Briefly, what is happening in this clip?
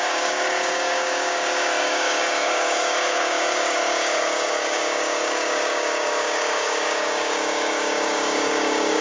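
Big four-wheel-drive farm tractor diesels running under load. First a green John Deere pulling a field cultivator runs steadily with a noisy rush.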